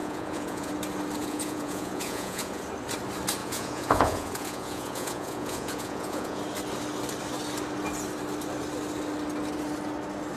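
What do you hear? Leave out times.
Large engine lathe running with a steady hum while its tool cuts a big steel cylinder, scattered ticks from the cut.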